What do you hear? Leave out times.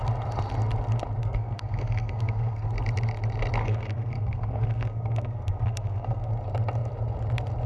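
A bicycle riding on wet pavement in heavy rain, heard through a handlebar-mounted action camera: a steady low rumble of wind and road vibration, with scattered sharp ticks throughout.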